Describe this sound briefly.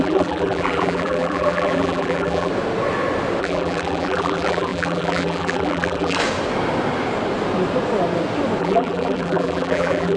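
A dog barking amid the steady chatter of a crowd in a large hall.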